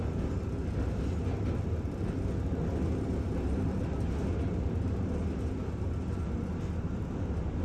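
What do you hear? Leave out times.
LM-99AVN tram running along the track at speed, heard from inside the passenger saloon: a steady low rumble of the wheels on the rails and the running gear.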